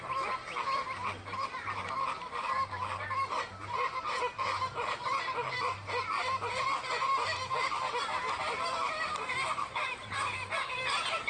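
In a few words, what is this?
flamingo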